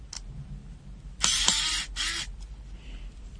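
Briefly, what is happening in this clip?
Plastic case of a pocket multimeter being handled and opened up: scattered clicks and knocks.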